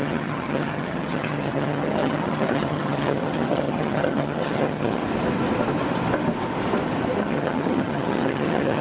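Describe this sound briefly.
Tatra T3 tram passing close by: steel wheels rumbling and clattering on the rails with a faint steady motor whine.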